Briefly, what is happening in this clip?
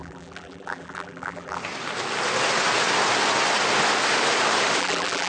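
A few sharp snaps, typical of a karate gi cracking and feet striking the mat during a kata.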